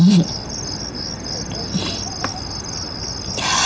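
Crickets chirping in a steady, high, rapidly pulsing trill. A short breathy sound comes in near the end.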